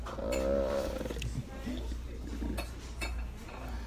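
A person's drawn-out vocal sound, about a second long, rising and falling in pitch near the start, followed by scattered clinks of dishes and cutlery over a steady low background hum.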